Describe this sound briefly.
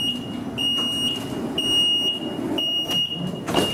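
Light rail car's door-closing warning beeps.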